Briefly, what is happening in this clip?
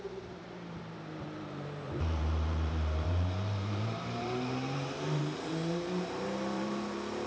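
Turbocharged Nissan RB30 straight-six in a 180SX doing four full-throttle dyno pulls in a row.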